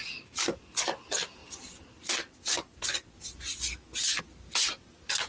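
An oracle card deck being shuffled by hand, quietly: about a dozen short card strokes at an uneven pace, roughly two a second, before a clarification card is drawn.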